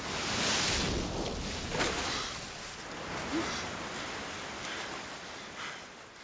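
Breaking ocean surf: a wave crashes and whitewater rushes, swelling about half a second in, surging again a few times, then fading toward the end.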